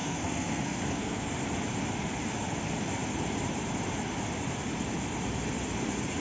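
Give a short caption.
A waterfall in flood, brown muddy water pouring down a rock cascade into a churning pool: a loud, steady rush of water that does not change.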